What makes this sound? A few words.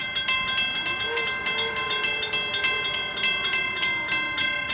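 crossing bell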